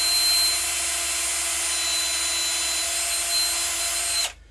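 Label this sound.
drill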